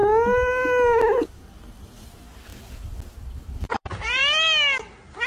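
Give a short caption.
Domestic cats meowing: one long drawn-out meow.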